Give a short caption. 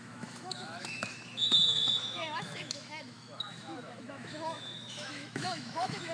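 A volleyball struck and bounced on an indoor court, a few sharp separate thwacks among the players' voices.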